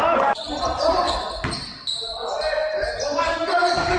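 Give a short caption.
Sound of a basketball game in a large, echoing sports hall: the ball bouncing on the wooden court, with players' voices.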